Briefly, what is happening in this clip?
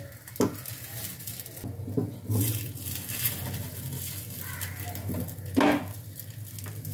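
Omelette frying in a non-stick frying pan over a low-to-medium flame, a gentle sizzle under a steady low hum, while a plastic slotted spatula scrapes and taps against the pan as the omelette is lifted and folded.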